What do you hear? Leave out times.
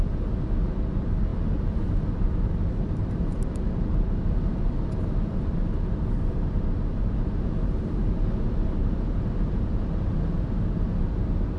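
A car driving steadily: constant low road and engine rumble that stays even throughout, with no speed changes.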